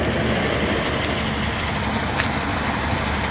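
A vehicle engine idling steadily, a low even hum with nothing sudden over it.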